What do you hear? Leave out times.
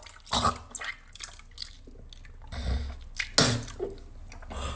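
A person retching and vomiting in several separate heaves, with splashing as it hits water.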